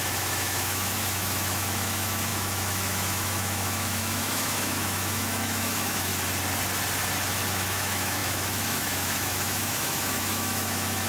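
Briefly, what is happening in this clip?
Komatsu PC1250 excavator's six-cylinder diesel engine running steadily with a deep hum, a steady hiss over it.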